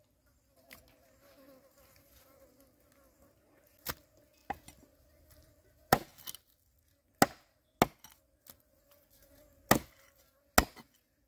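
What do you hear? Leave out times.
Cleaver chopping skinned water snakes into pieces on a wooden stump chopping block.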